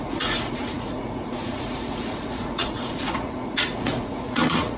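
Spatula tapping and clicking against a nonstick griddle pan while pancakes are flipped and lifted out: a few scattered sharp taps, the loudest pair near the end.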